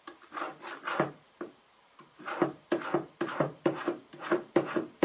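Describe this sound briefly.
Steel burnisher rod stroked along the edge of a thin steel card scraper, a rasping metal-on-metal rub in quick repeated strokes that come in bursts with short pauses, the plate giving a faint ring. It is the sound of turning a hook on the scraper's edge.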